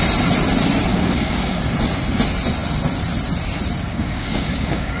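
Passenger train's coaches rolling away along the track, the wheel-on-rail rumble fading steadily as the train recedes.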